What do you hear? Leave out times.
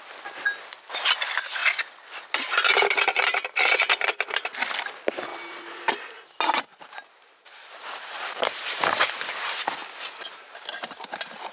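Stainless steel billy pot being packed.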